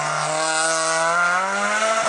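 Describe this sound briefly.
Renault Clio race cars revving hard through a hairpin, one after another. The engine pitch climbs and drops again and again with throttle lifts and gear changes.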